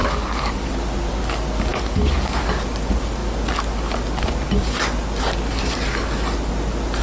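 A silicone spatula mixing thick, creamy cake batter in a glass bowl: soft squelching and scraping strokes, with a few sharp taps of the spatula against the glass, the loudest a little over one and a half seconds in.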